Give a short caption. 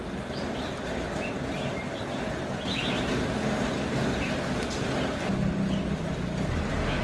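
Small clicks and clinks of a table-fan motor's metal parts being handled and fitted into the motor housing.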